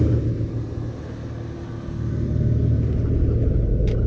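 Toyota 4Runner engine idling steadily, dipping a little about a second in. Near the end, two light clicks from the headlight switch being turned on.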